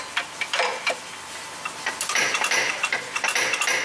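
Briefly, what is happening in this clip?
Irregular metallic clicks and clacks of steel gears and shift linkage inside the open headstock gearbox of a STANKO 1M63 lathe, worked by hand through its speed positions.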